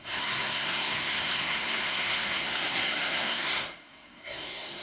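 LEGO Technic L-Motor and its gear train whirring as a remote-controlled gantry crane drives along a table. It runs steadily for about three and a half seconds, stops, then runs again more quietly near the end.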